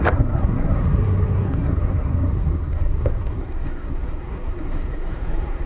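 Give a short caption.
Cabin noise of a Maruti Suzuki Alto K10 on the move: a steady low engine and road rumble from its small three-cylinder petrol engine and tyres.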